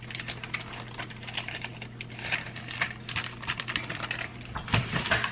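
Crinkling and crackling of a clear plastic packaging bag being handled and pulled open, with small clicks and taps of items being handled, over a faint steady low hum.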